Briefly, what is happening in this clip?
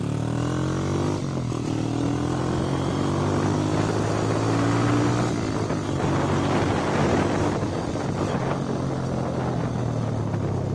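Underbone motorcycle's single-cylinder engine running under way.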